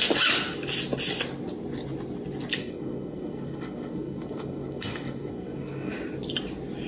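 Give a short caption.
Close-up eating sounds.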